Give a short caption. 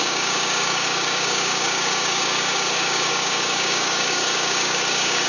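Fire truck engines running steadily at idle, an unbroken mechanical drone.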